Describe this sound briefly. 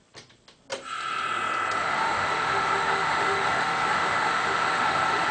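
Metal lathe running with a steady mechanical whine while facing the tops of steel taper pins flush with a hub face.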